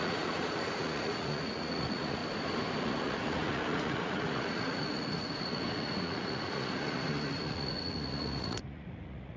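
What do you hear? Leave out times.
Electric locomotive and passenger coaches passing close by.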